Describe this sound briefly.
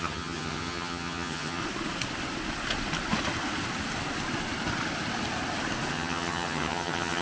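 Runoff water flowing and splashing over rocks into a swale.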